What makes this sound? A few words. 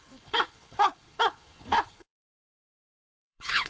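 animal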